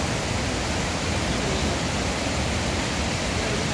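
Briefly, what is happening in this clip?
White water rushing steadily over the rocky cascades of a waterfall.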